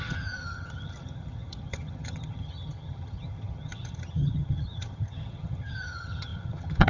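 Sulphur-crested cockatoo cracking sunflower seeds in its beak: scattered sharp clicks. A bird's clear falling whistle sounds twice, near the start and about six seconds in. A few dull low thumps come about four and a half seconds in.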